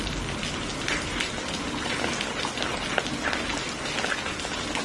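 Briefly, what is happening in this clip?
Steady rain falling.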